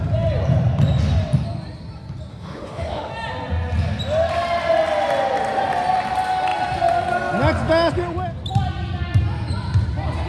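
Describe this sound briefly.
Basketballs bouncing on a wooden sports-hall floor amid players' shouts and chatter, echoing in the large hall.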